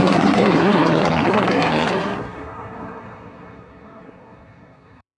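A pack of racing motorcycle engines revving hard off the starting grid, loud, then turning muffled about two and a half seconds in and fading away until it cuts off near the end.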